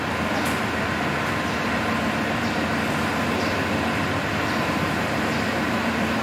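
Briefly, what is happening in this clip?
White bi-fold plantation shutter panels being swung and folded by hand, giving a few scattered clicks and knocks from their hinges and track.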